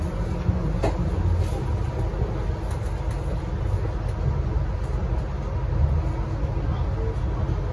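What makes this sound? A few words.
train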